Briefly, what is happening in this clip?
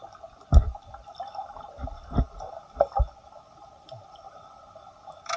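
Muffled sound heard underwater through the camera.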